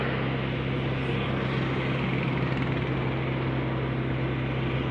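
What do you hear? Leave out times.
An auto-rickshaw's engine running steadily as it drives along the road, heard from inside the open cabin with road and wind noise.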